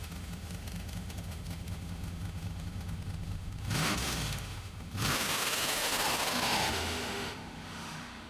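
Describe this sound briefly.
Supercharged 521-cubic-inch Ford 460-based V8 with an 8-71 blower and twin Demon carburetors, idling steadily.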